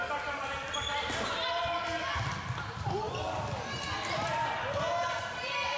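Floorball play in a large sports hall: players calling out to each other, sharp clacks of sticks and ball, and shoes squeaking on the court floor.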